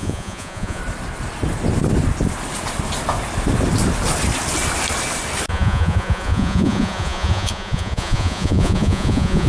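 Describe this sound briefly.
Wind buffeting the microphone in gusts: an uneven low rumble that rises and falls.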